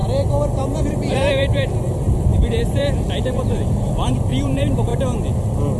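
Distant men's voices calling out across the field over a steady low rumble, with one short low thump about two and a half seconds in.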